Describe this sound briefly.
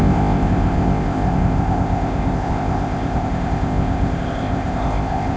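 Hanshin 8000 series electric train running, a steady rumble of wheels on rail with a faint whine that slowly falls in pitch.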